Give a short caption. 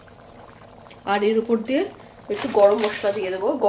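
Thick pea-curry gravy (ghugni) simmering in a cast-iron kadai, bubbling faintly and steadily.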